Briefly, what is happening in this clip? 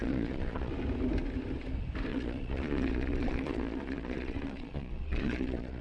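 Mountain bike descending a dirt and gravel trail at speed: steady tyre noise on the loose surface and wind on the camera microphone, with short knocks and rattles from the bike over bumps.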